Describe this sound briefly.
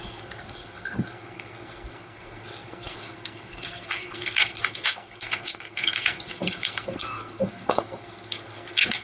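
Support material being picked and snapped off a 3D-printed Rock PLA skull.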